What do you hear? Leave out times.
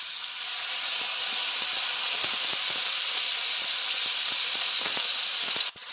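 Bison short ribs searing in hot olive oil in a cast iron skillet: a steady sizzle with fine crackling.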